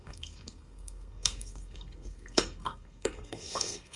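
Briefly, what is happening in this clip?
Close-miked chewing of pickled pork feet (sungur ko khutta ko achar): irregular wet smacks and sharp mouth clicks as pieces are bitten and chewed.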